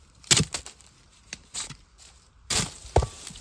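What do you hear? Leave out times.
A young wild bamboo shoot being chopped off at its base with a long-handled tool: a series of sharp woody strikes and cracks.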